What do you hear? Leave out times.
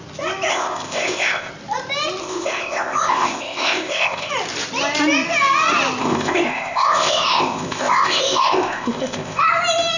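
Young children's high-pitched excited voices, chattering and exclaiming almost without pause, with paper rustling as tissue paper is pulled from gift bags.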